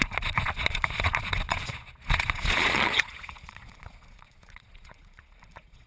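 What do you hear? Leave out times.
A dog carrying a back-mounted action camera on her life vest runs and leaps into a lake.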